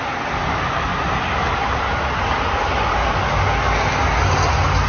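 Steady low rumble of outdoor background noise, growing slowly louder.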